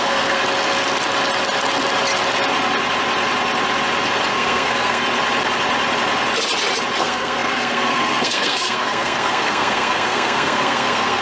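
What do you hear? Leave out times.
Vehicle-driven hydraulic log splitter running steadily with a constant mechanical whine while a log is pushed through its multi-way splitting wedge, with a few brief clicks and cracks of wood.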